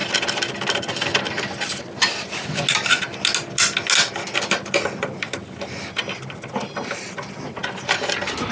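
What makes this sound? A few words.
screwdriver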